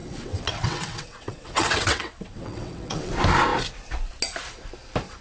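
Kitchen dishes and utensils clattering as a bowl and ladle are handled, a run of separate knocks and short scrapes, the loudest about three and a half seconds in.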